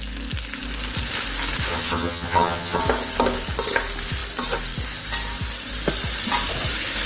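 Spices, onion and dried chillies sizzling in hot oil in a stainless-steel kadai as a perforated steel ladle stirs them, with repeated clinks and scrapes of metal on the pan. These are the masala ingredients being fried before they are ground.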